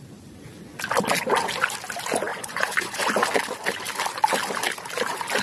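A hand swishing a toy car through a plastic basin of muddy water, with splashing and sloshing that starts about half a second in and keeps going.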